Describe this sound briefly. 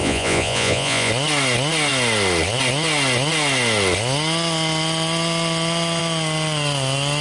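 Two-stroke chainsaw revved with a few quick throttle blips.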